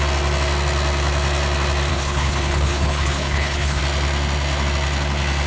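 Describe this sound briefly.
Engine running at a steady, unchanging speed: a constant low hum with no revving or change in pitch.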